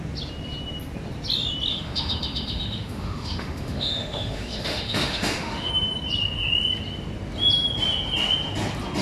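Small birds chirping, with quick rattling trills and a couple of longer, steady whistled notes.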